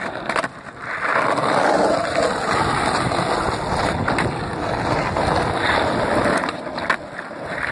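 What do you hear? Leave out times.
Skateboard wheels rolling over rough asphalt, rising and falling as the skater pushes and rides, with several sharp clacks of the board popping and hitting the ground during flip-trick attempts.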